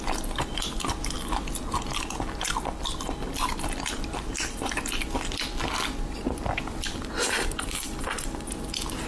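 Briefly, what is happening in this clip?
Close-miked biting and chewing of raw shrimp: wet clicks and crunches of shell and flesh.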